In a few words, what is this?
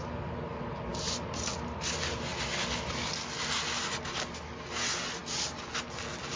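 paper towel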